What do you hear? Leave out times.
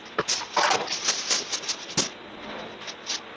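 A hand tool scraping across the top of a gypsum plaster block.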